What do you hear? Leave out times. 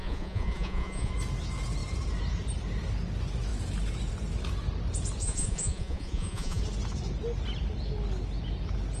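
Outdoor background noise.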